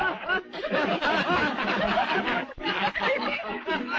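A crowd of people laughing and snickering together, many laughs overlapping without a break.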